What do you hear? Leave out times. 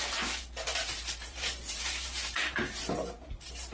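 Refrigerator glass shelf being handled and slid into its plastic rails: rustling and scraping.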